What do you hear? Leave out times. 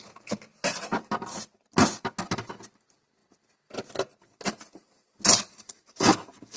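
Hand metal snips cutting through thin sheet steel, in a run of short, irregular cuts with brief pauses between them.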